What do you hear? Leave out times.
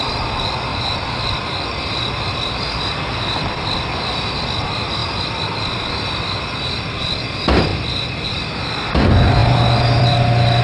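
A vending machine with a steady high drone under it and a few sharp clicks.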